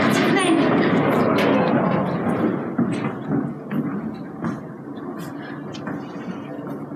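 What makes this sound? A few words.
voices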